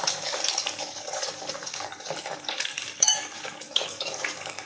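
Hot oil sizzling and crackling around egg-coated potato fritters frying in a wok, with a few sharper clicks.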